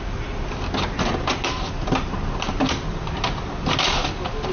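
HP Smart Tank 515 printer's internal mechanism making a run of about ten light, irregular clicks, the loudest about four seconds in.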